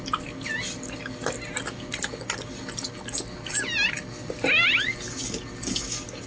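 Newborn Lhasa Apso puppy giving a few short, thin, high-pitched squeaks with a wavering pitch, the strongest about four and a half seconds in, among small wet clicks.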